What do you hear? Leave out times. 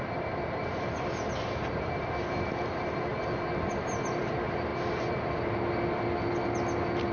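Class 66 diesel-electric locomotive's two-stroke V12 diesel running as it slowly hauls a train, growing steadily louder as it approaches. A steady high wheel squeal comes from the curved track.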